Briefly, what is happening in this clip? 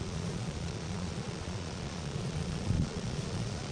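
Wind buffeting the microphone: a steady low rumble with irregular gusty bumps.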